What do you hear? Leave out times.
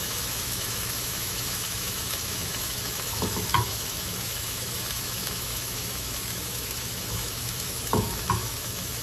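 Sliced beef, mushrooms and onions sizzling steadily in a frying pan on residual heat with the burner switched off.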